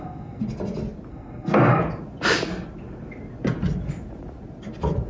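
Handling noise on wooden furniture: a sharp knock a little under two seconds in and a scraping bump just after it, then a few fainter taps and rustles.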